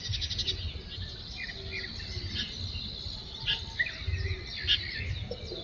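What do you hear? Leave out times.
Woodland birds chirping.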